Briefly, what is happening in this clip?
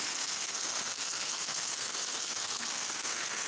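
Heavy rain pouring onto ground and foliage: a steady hiss scattered with the ticks of individual drops.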